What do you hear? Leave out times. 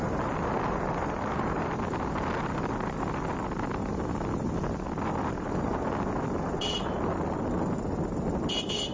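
Steady road and wind rumble of travelling in a moving vehicle.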